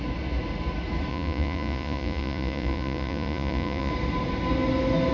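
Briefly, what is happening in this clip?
DB class 101 electric locomotive approaching on the station tracks: a steady rumble with a hum, growing slowly louder.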